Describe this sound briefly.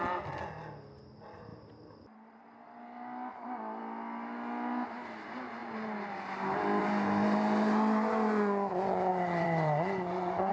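Rally car engines revving hard.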